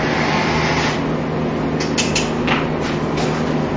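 A skid steer loader's engine running steadily at idle, a constant low hum. A few short clacks and knocks come through about halfway through.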